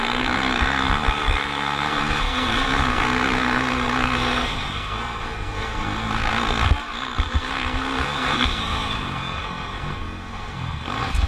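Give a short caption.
Motocross bike engine revving up and down through the gears, its pitch climbing and dropping repeatedly, over heavy wind rumble and knocks on the microphone.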